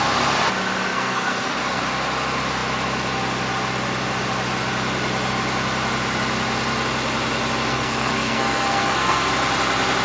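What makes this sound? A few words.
car engine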